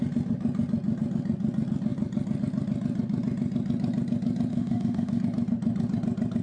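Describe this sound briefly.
Honda VTX 1800's large V-twin idling with a rapid, even exhaust beat.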